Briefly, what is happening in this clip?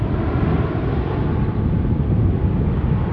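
Airbus A330-200 twin-engine jet airliner on landing approach, its turbofan engines running with a steady roar and a faint whining tone.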